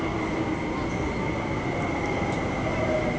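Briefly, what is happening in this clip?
Inside a moving MTR IKK-train (SP1900 electric multiple unit): a steady running rumble with the traction motor whine falling in pitch as the train slows. A thin steady high tone sits above it.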